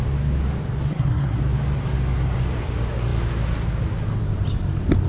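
Motor vehicle engine running nearby: a steady low rumble, as of traffic on the road beside the church grounds.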